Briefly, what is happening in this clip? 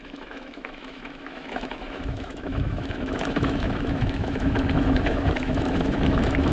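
Mountain bike riding over rough ground.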